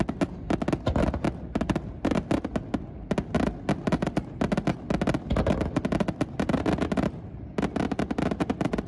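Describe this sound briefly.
Fireworks display: a dense, rapid barrage of bangs and crackles from aerial shells.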